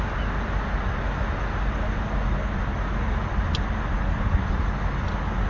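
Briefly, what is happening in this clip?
Steady outdoor rumble with wind buffeting the microphone.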